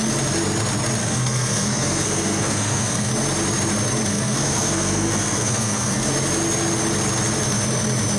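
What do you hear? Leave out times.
Chevrolet Opala engine running steadily, with a thin high whistle wavering above it.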